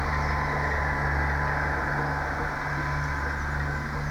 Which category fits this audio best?
Soundscapes > Nature